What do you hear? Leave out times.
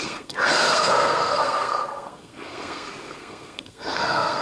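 A woman breathing audibly while holding a seated balance pose.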